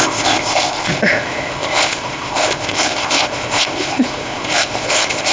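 A cleaver shaving the skin off a whole pineapple: a run of short scraping cuts, two or three a second and unevenly spaced, with a sharper knock about three and a half seconds in.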